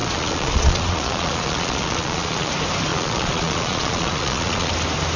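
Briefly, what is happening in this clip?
Steady heavy rain falling.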